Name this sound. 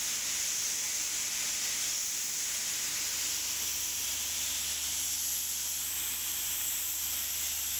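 air hose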